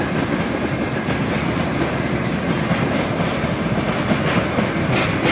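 Railway tank cars of a freight train rolling past, with a steady rumble and clatter of steel wheels on the rails. A brief louder, hissier stretch comes near the end.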